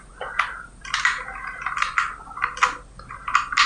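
Keys being pressed one at a time on a Rexus Legionare MX3.2 mechanical keyboard: about a dozen faint, irregular clicks.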